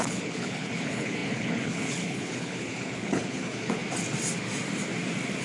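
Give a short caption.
Automatic car wash tunnel machinery running: a steady mechanical rumble and hiss, with a few sharp knocks.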